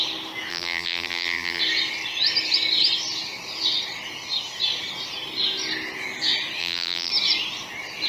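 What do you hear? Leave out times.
Dense chorus of many small songbirds singing and chirping at once, calls overlapping without a break.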